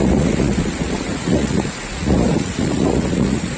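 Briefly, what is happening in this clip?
Wind buffeting the microphone in irregular gusts over a steady rushing hiss of the flooded Manjira river flowing under the bridge.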